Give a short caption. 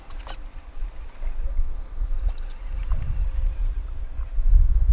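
Wind rumbling over the camera microphone in gusts, with water lapping against a small boat's hull.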